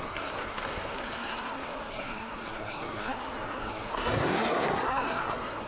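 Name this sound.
gull flock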